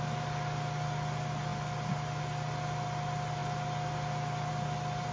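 Sony Vaio PCV-LX1 desktop computer running: a steady low hum with a thin, steady whine over it, and one faint tick about two seconds in.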